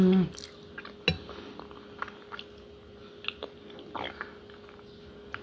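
A person chewing and gnawing stewed chicken feet, with small scattered wet clicks and smacks of the mouth. It opens with a short hummed "mmm" lasting just under a second.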